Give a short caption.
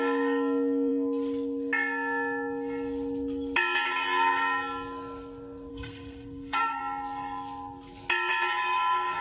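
Large church bell struck by its clapper, pulled by hand on a rope, ringing the tercera llamada, the third and last call before Mass.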